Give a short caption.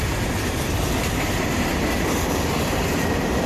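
Freight train cars rolling past at track speed: a steady, loud rumble of steel wheels on rail with clatter. Covered hopper cars go by.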